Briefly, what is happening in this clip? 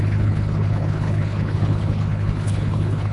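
A steady low mechanical hum, like an engine running at a constant speed, holding unchanged throughout.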